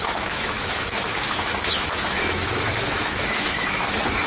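Light rain falling on a garden pond and its stones: a steady patter of scattered drips and small splashes.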